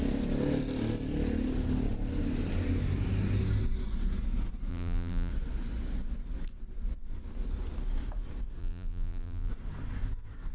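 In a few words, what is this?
car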